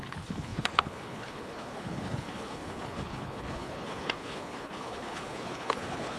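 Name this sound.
wind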